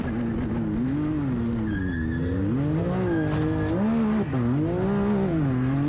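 Can-Am Maverick X3 race UTV's turbocharged three-cylinder engine heard from inside the cage, its pitch dipping and climbing again several times as the driver lifts off and gets back on the throttle.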